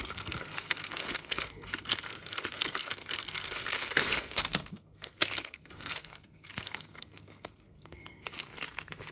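Small plastic zip-lock bags and packing wrap crinkling as they are handled, busy and dense for the first half, then sparser crackles.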